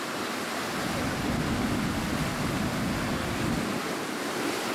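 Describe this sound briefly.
Rough sea surf breaking over rocks and washing up the beach in strong onshore wind, with wind buffeting the microphone.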